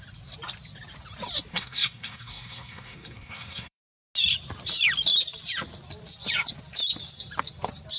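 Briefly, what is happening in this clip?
A baby macaque screaming in distress after being kicked: a rapid run of shrill, high-pitched cries, many falling sharply in pitch.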